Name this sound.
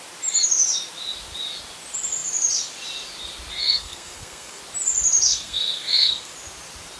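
songbird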